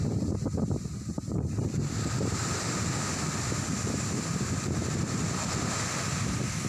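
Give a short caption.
Small sea waves breaking and washing up a sandy beach in a steady rush and hiss, with wind rumbling on the microphone.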